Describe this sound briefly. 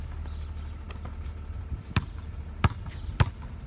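Basketball bouncing on an asphalt driveway.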